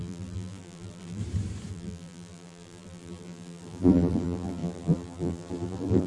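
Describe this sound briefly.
Steady rain falling.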